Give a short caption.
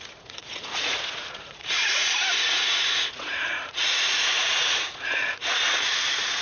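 Camp gear and tent fabric being handled while camp is pitched: repeated short bursts of rustling and swishing, some in quick runs, with a few longer ones.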